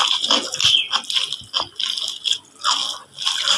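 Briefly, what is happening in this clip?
Close-miked chewing and crunching of a mouthful of rice, egg curry and raw green chillies, with quick, irregular bites and mouth clicks.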